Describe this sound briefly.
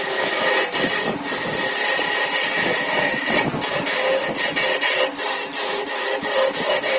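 Turning tool cutting a spinning laminated blank of glued wood panels on a wood lathe: a steady scraping hiss of the tool peeling shavings.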